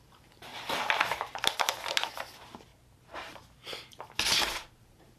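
Aluminium foil takeout tray crinkling and crackling as it is picked up and handled, followed by two shorter rustling bursts near the end.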